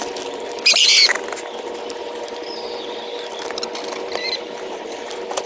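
A bird gives one short, shrill, harsh screech about half a second in, followed by two faint high calls later.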